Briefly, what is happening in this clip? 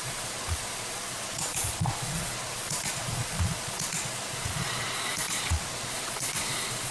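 Scattered clicks of a computer mouse and keyboard keys, sometimes several in quick succession, over a faint steady hiss.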